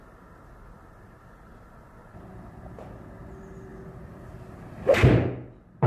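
A PXG 0311T iron strikes a golf ball off a hitting mat about four and a half seconds in: one loud, sharp impact that fades over about half a second. The shot was struck off the toe.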